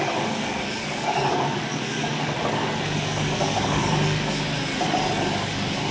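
Stainless-steel paddle meat mixer running steadily, its motor giving a continuous hum.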